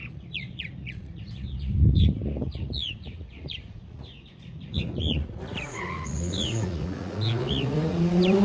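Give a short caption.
A drift car approaching under power: its engine revs rise steadily.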